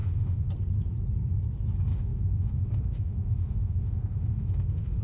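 Cabin noise of a moving car: a steady low rumble of road and engine heard from inside.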